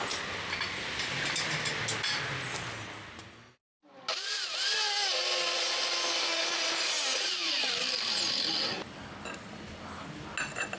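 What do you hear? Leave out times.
Metalworking sounds on a steel stove: a power tool runs in two spells, whining up in pitch as it starts, and between them small steel parts clink and knock, with two sharp metal clanks.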